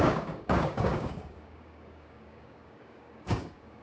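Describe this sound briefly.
Loaded barbell dropped onto wooden lifting blocks.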